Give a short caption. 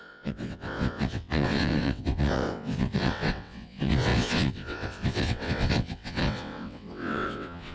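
A climber's pack, clothing and rock shoes scraping and knocking against the granite while he squirms up a chimney, with hard breathing from the effort.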